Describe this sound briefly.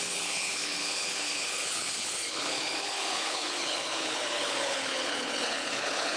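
Metal clicks and rubbing as the cut-off saw's vise is slid and its screw handle worked.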